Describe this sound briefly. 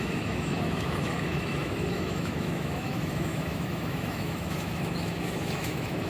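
Distant container freight train running away down the line.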